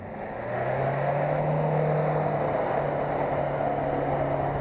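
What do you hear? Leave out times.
Off-road 4x4 engines revving hard while their wheels spin through mud and water. Revs hold high.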